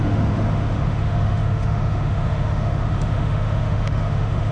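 Heavy truck engine idling: a steady, even low drone.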